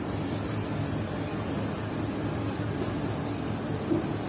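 A cricket chirping in a steady, even rhythm, short high chirps about three a second, over a faint background hiss.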